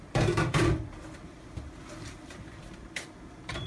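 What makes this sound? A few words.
cutting board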